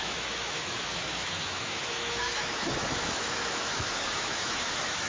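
River rapids: fast water rushing steadily over and around rocks.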